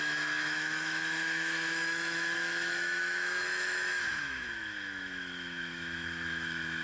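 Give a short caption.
Ultralight trike's engine and propeller running in flight with wind rush and a steady high whine.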